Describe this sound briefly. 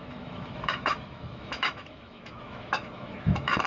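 A steel kitchen knife clicking and clinking against a ceramic plate as a chili is sliced over it.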